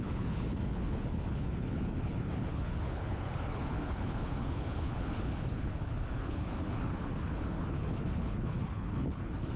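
Steady wind rumble on the microphone of a moving motorbike, mixed with road and traffic noise.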